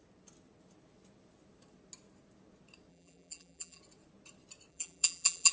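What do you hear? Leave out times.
A utensil clinks against a dish: scattered small clicks.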